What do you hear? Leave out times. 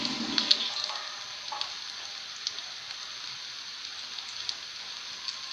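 A besan-coated bread slice (bread pakora) sizzling in shallow oil in a frying pan.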